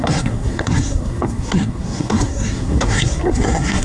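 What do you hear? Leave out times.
Scattered sharp clicks and knocks from a fillet knife and hands working on a boat's fish-cleaning board, over a steady low rumble.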